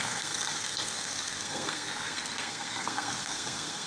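Chopped onions just tipped into hot oil, sizzling in the pan with a steady hiss and scattered crackles, one sharp crackle just after the start.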